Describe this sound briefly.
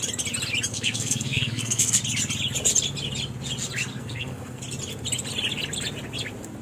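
A flock of budgerigars chattering and chirping in a dense, continuous warble with short lulls, mixed with wing flutters as birds fly in and shift about.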